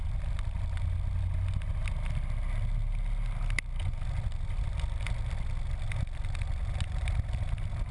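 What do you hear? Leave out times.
Harley-Davidson V-twin motorcycle engine running steadily as the bike cruises on a wet road.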